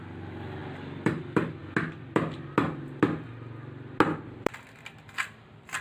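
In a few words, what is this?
chopping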